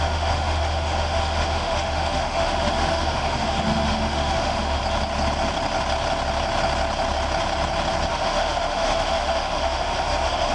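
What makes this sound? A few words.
truck engine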